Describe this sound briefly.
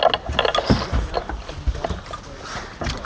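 Irregular clicks, knocks and rustling of gear and clothing being handled close to the microphone, with a few dull thumps among them.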